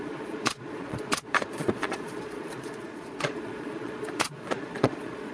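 Pneumatic brad nailer driving nails into a small wooden case: a string of faint, sharp clicks at uneven intervals, over a faint steady hum.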